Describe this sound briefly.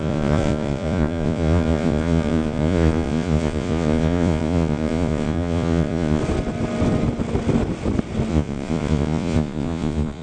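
Motorcycle riding sounds from a camera on the bike, in clips with hard cuts between them. First the engine runs under wind and traffic noise.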